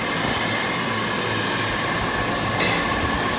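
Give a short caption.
Beaten eggs cooking in hot oil in a frying pan with a faint, steady sizzle while a wooden spatula stirs them.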